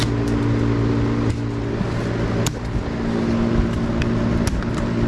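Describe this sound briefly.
Steady hum of a room fan and air conditioner running, with scattered sharp clicks and taps as a cardboard shipping box is opened.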